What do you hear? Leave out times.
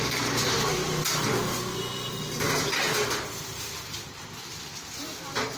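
Metal clattering as steel utensils are handled inside a galvanized steel trunk: a few light clinks.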